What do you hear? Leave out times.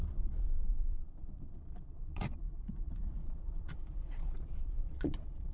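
The Fiat Seicento's 1108 cc four-cylinder petrol engine running steadily.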